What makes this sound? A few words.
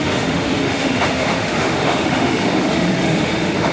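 train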